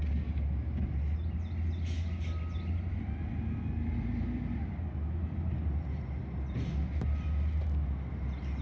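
Distant front-loader garbage truck fitted with a Curotto-Can arm, its diesel engine running as a steady low rumble, with one sharp click about seven seconds in.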